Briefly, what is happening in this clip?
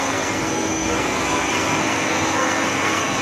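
Daewoo Puma 12L-B CNC turning centre running under power: a steady mechanical hum with a few sharp clicks scattered through.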